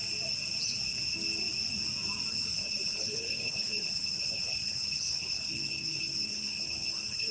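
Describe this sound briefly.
Steady, high-pitched chorus of insects holding several fixed tones, with a faint short chirp now and then.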